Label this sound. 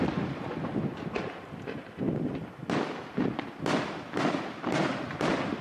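fireworks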